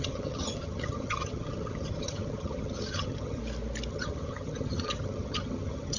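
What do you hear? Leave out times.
Close chewing and wet mouth clicks of someone eating pomelo segments, small soft clicks scattered unevenly throughout. Under it runs a steady low hum.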